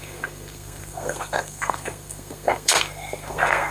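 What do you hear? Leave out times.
Close-miked chewing and mouth sounds of a person eating fried fish and rice by hand.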